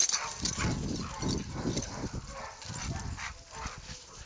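Siberian huskies vocalizing as they play, with yips and whines over heavy low rumbling noise.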